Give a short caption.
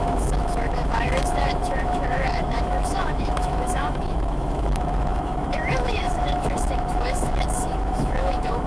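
Car cabin noise while driving: a loud, steady low rumble of engine and road. A thin steady whine sits above it, and a person's voice can be heard talking under the rumble.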